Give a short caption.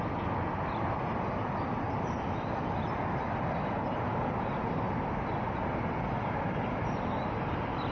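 Steady outdoor background noise, an even rumble and hiss with no distinct events.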